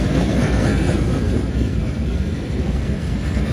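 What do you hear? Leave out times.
Freight train cars rolling past close by: a steady rumble of steel wheels on rail.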